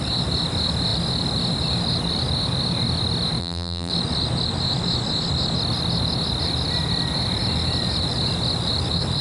水上巷桃米里, Puli Township - In the grass
Early morning, Bird sounds, Insect sounds, In the grass, Chicken sounds
Zoom H2n MS+XY
8 June 2016